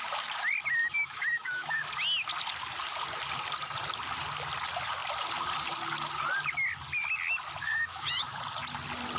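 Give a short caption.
Steady trickling, water-like noise.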